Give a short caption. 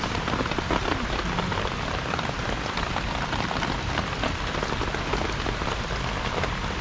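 Steady rain falling on a garden, a dense patter of drops on the plants and grass.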